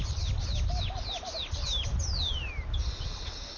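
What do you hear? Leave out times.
Wild birds singing and calling in open country.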